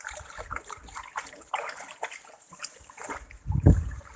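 River water splashing and trickling around a lamb being held in the water, with scattered small splashes and one loud low thump just before four seconds in.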